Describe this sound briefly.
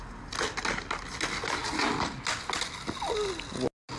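Skateboard wheels rolling on asphalt, with sharp clacks from the board's tail popping and the board landing, repeated many times. The sound is broken by a few abrupt gaps.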